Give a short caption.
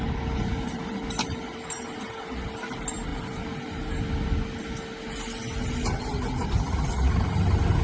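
Heavy diesel engines of a rail work vehicle running as the work train is moved slowly along the track.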